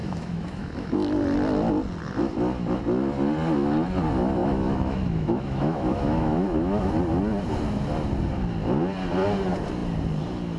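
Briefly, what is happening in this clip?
Honda CRF250R's single-cylinder four-stroke engine, heard from on board, revving hard as the motocross bike is ridden. Its pitch rises and falls over and over as the rider opens and closes the throttle, with a few sharp knocks along the way.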